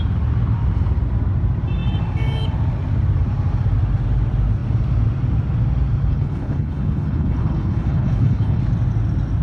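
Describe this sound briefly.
Steady road traffic at a busy city junction: passing motorbikes, scooters, cars and auto-rickshaws give a continuous deep rumble.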